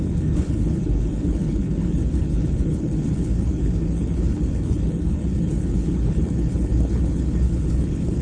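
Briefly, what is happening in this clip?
Boeing 737's CFM56 jet engines at takeoff thrust together with the rumble of the wheels on the runway, heard from inside the cabin during the takeoff roll. It is a loud, steady, deep noise with faint steady engine tones above it.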